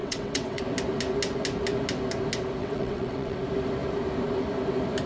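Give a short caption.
A hammerstone working the edge of a stone biface.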